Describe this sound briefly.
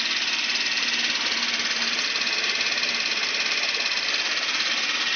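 Tohatsu 5 hp four-stroke single-cylinder outboard motor running steadily at an even speed, with no revving.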